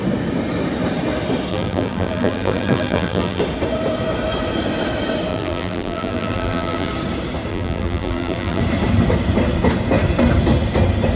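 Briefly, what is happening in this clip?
Intermodal freight train's container wagons rolling past: a steady rumble of wheels on the rails, with clicks as wheels cross rail joints and a faint thin wheel squeal now and then.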